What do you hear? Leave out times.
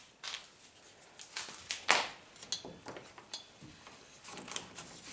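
Hook-and-loop (Velcro) strap grab handles being wrapped and fastened around a side-by-side's roof bar by hand.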